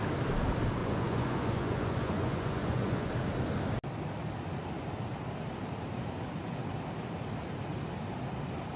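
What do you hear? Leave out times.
Rushing mountain stream: water running over rocks in riffles and small cascades, a loud, steady rush.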